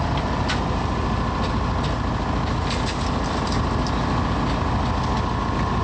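Boat motor idling steadily, a loud low rumble throughout. A few light metallic clinks, from the wire crawfish trap handled on the aluminium diamond-plate deck, sound over it.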